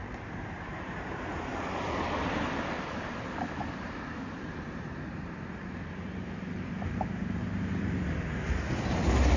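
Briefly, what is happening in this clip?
Road traffic: vehicles passing one after another, each one swelling and fading.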